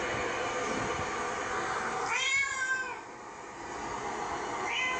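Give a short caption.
Cat meowing in a cat video played on a computer.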